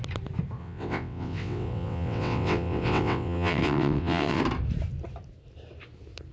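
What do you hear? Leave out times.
Handling noise from a VHS cassette and its plastic-covered case being picked up and turned in the hands.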